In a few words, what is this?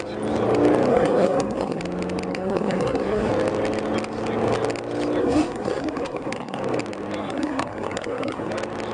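car engine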